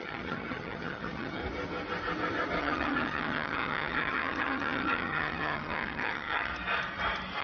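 Lionel Hogwarts Express model steam locomotive running along three-rail O-gauge track, its rolling clatter growing louder as it comes close near the end.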